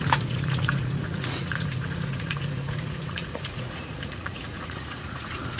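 Masala-coated lote (Bombay duck) fish frying in hot oil: a steady sizzle with scattered crackles and pops. A low steady hum runs underneath and stops about three and a half seconds in.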